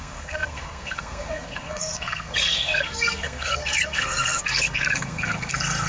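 Budgerigars in a nest box chirping: many short, high squeaky calls in quick succession, which fit chicks begging while an adult feeds them. A faint low hum comes in under them near the end.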